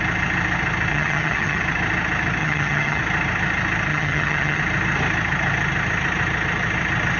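Case backhoe loader's diesel engine idling steadily.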